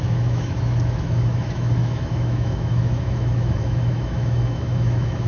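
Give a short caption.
Steady, even low drone of running machinery, unchanging throughout, with a faint higher steady tone over it.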